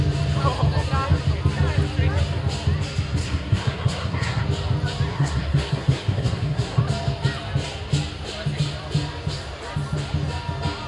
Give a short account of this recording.
On January 28th, 2017 began the Chinese New Year, the year of the Rooster. Which is always celebrated in The Hague's Chinatown. Binaural Recording